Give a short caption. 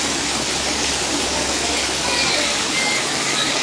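Steady rush of water from an artificial waterfall pouring down a rock wall into a pool, with faint voices in the background.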